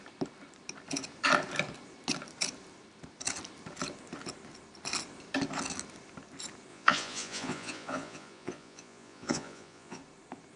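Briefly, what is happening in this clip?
Chopsticks clicking and tapping against the dish as fried yakgwa are pressed and turned in sticky syrup, irregular clicks with soft squishes between them.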